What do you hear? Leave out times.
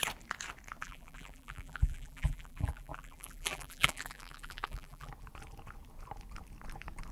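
Close-miked dog eating sweet potato, black beans and cheese off a tabletop: chewing and licking, heard as a dense, irregular run of small clicks and crunches.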